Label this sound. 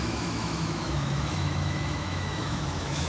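monster truck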